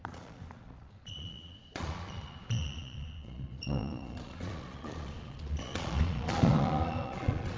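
Badminton doubles rally: rackets striking the shuttlecock, with court shoes squeaking in short high squeals and thudding on the court floor. The hits and footfalls come thickest and loudest about two-thirds of the way through.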